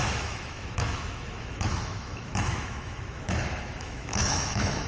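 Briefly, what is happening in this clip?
Basketball dribbled on a gym floor.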